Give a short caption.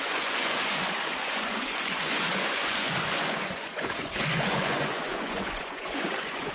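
Sea water washing past a sailing yacht's hull, with wind, as a steady rushing noise.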